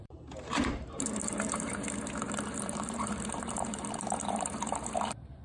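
A single sharp knock about half a second in, then coffee pouring into a mug for about four seconds as a steady liquid stream that starts and stops abruptly.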